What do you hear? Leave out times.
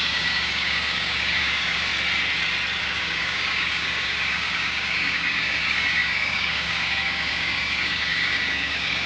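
Engine sounds from the on-board sound decoders of N scale model locomotives.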